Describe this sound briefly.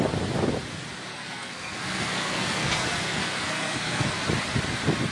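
Hurricane-force wind and heavy rain, the gusts rising and falling, with the wind buffeting the microphone.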